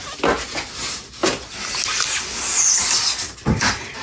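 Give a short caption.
Irregular knocks and thumps with rustling between them, from someone moving through a boat's cabin, in a small echoing space.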